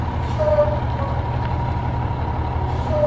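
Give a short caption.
Diesel engine of an Autocar WXLL McNeilus front-loader garbage truck running.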